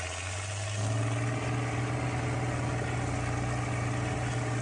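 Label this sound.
tractor engine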